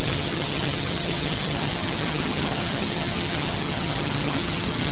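Steady rushing of a small river pouring over low rock ledges in a cascade.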